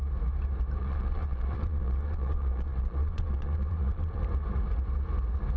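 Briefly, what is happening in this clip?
Steady wind rushing over the microphone of a bicycle-mounted camera, mixed with the hiss of bicycle tyres rolling on wet pavement.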